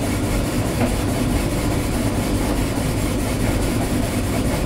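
Steady low hum and hiss of room tone, with no distinct events.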